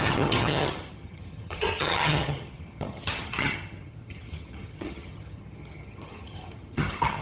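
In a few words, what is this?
kitten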